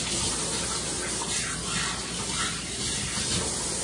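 Kitchen tap running in a steady rush of water as hands are washed under it.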